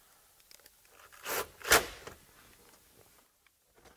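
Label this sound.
dash trim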